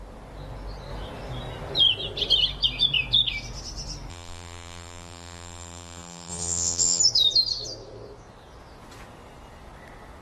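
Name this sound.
bird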